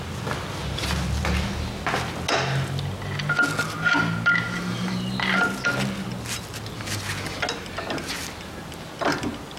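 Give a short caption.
Irregular metallic clinks and knocks of hand tools against the engine of a VAZ-2110 (Lada 110). A screwdriver is wedged in the flywheel teeth to lock it while the crankshaft pulley bolt is knocked loose with a drift.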